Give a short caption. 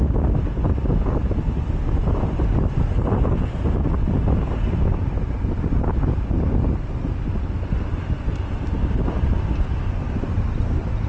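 Wind buffeting the microphone over engine and road-traffic noise from a moving vehicle.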